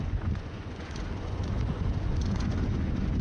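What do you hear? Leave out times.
Wind buffeting the microphone of a camera on a mountain bike riding fast downhill on dry dirt singletrack, a steady low rumble mixed with tyre and frame rattle.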